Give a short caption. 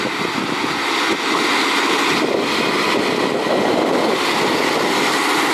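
Kashima Rinkai Railway 6000 series diesel railcar pulling out of the station, its engine running under power.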